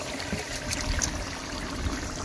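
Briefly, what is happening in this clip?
Gravy bubbling in a large cooking pot.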